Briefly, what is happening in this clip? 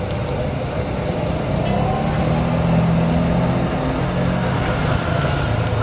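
Street traffic noise.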